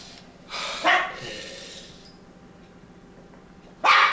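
Dog barking: two short, loud barks about half a second apart near the end.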